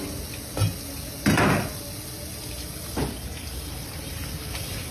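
A heavy kitchen knife chopping down through fish onto a plastic cutting board, a few knocks with the loudest about one and a half seconds in, then tap water running steadily over the cut fish pieces.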